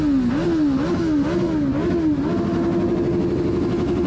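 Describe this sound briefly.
Motorcycle engine running at a steady high pitch.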